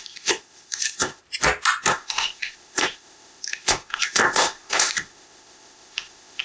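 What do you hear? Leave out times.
Fingers pressing and poking glossy green slime, giving irregular sticky clicks and pops in clusters.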